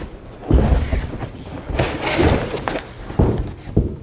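A long cardboard box being opened on a table: a few dull thuds and knocks of the box and its lid, the loudest just after half a second in and near the end, with a scraping rustle of cardboard in between.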